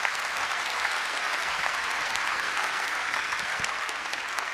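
A large audience applauding. The clapping swells in the first second, holds, then slowly dies down.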